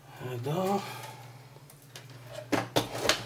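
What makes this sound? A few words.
metal clinks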